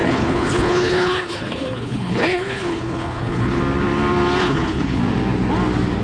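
Off-road racing buggy engine running hard on the throttle; its pitch drops sharply about two seconds in as it lets off, then climbs again as it accelerates. A second engine note runs beneath it from about two and a half seconds in.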